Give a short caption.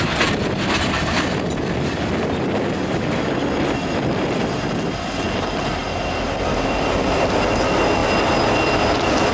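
Freight train of rock-loaded side-dump cars rolling past, with a steady clatter of wheels on the rails and wheel squeal.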